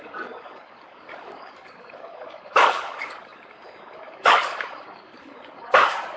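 Pillow-type flow-wrap packaging machine running, with a sharp hissing snap about every second and a half over a steady low mechanical noise.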